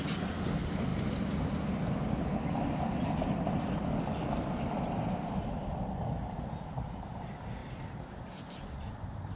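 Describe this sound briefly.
Road traffic.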